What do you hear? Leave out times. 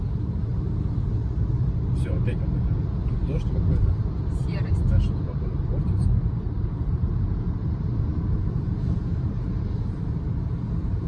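Steady low rumble of a car's road noise heard from inside the cabin, tyres running on wet pavement, with a few faint short sounds over it.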